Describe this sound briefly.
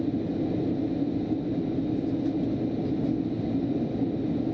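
Steady cabin noise inside an airliner in flight: turbofan engine and airflow as a constant low rumble, with a faint, high, steady whine above it.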